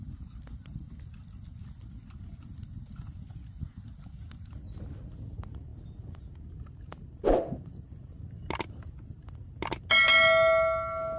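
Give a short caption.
A dull knock, a few light clicks.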